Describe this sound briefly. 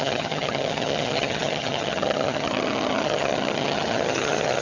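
Off-road motorcycle engine running and revving up and down as the bike rides a dirt trail.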